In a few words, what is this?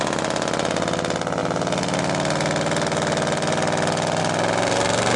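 truck engine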